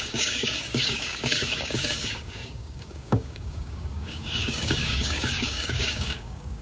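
Gram flour sizzling in hot oil in a kadhai as a spoon stirs and scrapes it. The sizzle comes in two stretches with a lull between them, and there is one sharp knock about three and a half seconds in.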